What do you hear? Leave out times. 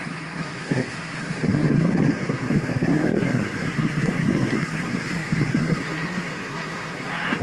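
Pickup truck engine idling, a low uneven rumble.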